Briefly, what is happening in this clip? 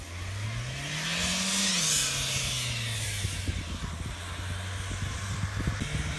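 Saturn sedan's engine revving hard and easing off several times as the car is thrashed around a grassy field.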